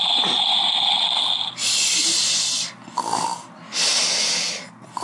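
Pretend snoring: several breathy, hissing snores in a row, made for toy figures lying in bed.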